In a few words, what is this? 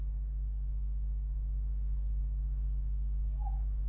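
computer mouse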